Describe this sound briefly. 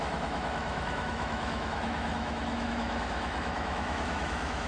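Captrain Class 66 (BR 266) diesel locomotive, with its two-stroke V12 engine, running under power as it hauls a container freight train past.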